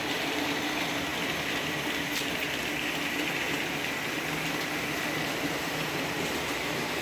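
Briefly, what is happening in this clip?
Märklin model trains running on metal track: a steady rolling rattle of wheels on rail with a high motor whine.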